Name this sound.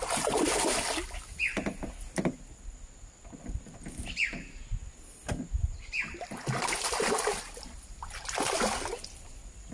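water splash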